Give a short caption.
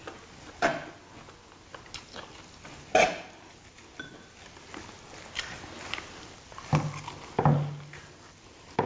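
Scattered clinks and scrapes of metal tongs and chopsticks against plates as food is served and eaten, with chewing noises between.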